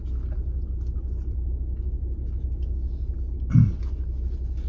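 A man chewing a mouthful of bagel sandwich, with one short closed-mouth "mm" falling in pitch about four seconds in, over a steady low hum in the car cabin.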